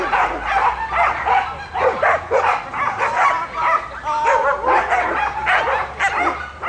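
Belgian Tervuren barking over and over, short barks about two or three a second without a break.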